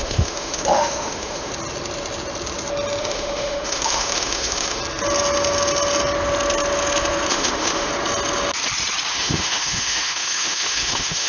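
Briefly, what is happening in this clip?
Electric arc welding on a steel profile-pipe gate frame: a continuous crackling, sputtering hiss.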